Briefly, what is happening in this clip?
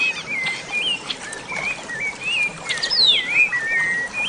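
A chorus of wild birds calling: dense, rapid chirping runs throughout.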